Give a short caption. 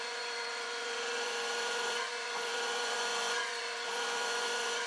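Milling machine spindle running with a steady motor whine.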